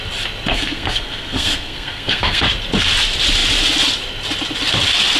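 Paint roller being worked through wet emulsion paint in a tray: a sticky, rasping hiss in a few bursts, the longest about halfway through, with light knocks between.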